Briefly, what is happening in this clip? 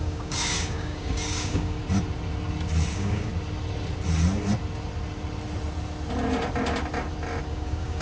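Rubbing and rustling of an absorbent pad wiping an oil extractor hose as it is pulled out of an engine's dipstick tube, in short bursts with a few light knocks, over a steady low machine hum.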